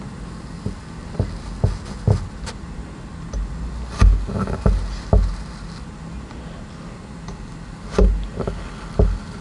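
Clear plastic cup pressed down over kinetic sand figurines, crushing them flat. A string of soft knocks and thuds as the sand gives way and the cup meets the table: a few light taps, then louder thuds about halfway through and again later on.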